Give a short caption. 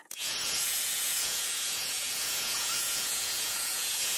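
Hand-held electric hair dryer blowing steadily on wet hair, its hiss shifting in tone as it is moved around the head.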